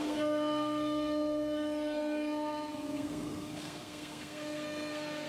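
Steady high whine of a 4.5 kW HSD router spindle on a CNC door-hinge routing machine, with a short burst of cutting noise right at the start. About halfway through the whine wavers and weakens, then comes back at full strength near the end.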